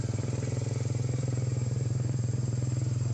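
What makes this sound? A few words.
engine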